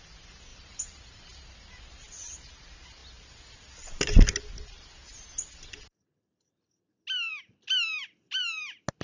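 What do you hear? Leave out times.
Red-shouldered hawk giving three series of its loud 'kee-ahh' call, about six calls a series, each call sliding down in pitch.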